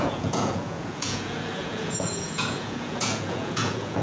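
A meat cleaver chopping mutton on a wooden log butcher's block: about six sharp chops, irregularly spaced, with a pause of about two seconds in the middle.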